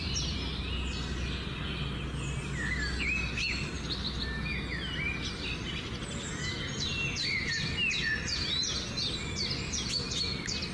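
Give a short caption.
Many small birds chirping and twittering together, the chorus swelling and easing in waves, over a steady low hum.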